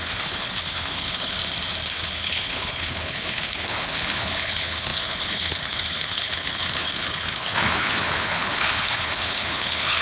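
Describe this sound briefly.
CO2 gas-shielded arc welding on steel: the welding arc crackles and sizzles steadily as the bead is laid.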